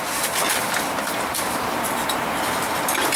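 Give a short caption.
Scattered light metallic clicks and clinks as a small folding metal stove is unfolded and set up by hand on a tabletop, over a steady hiss.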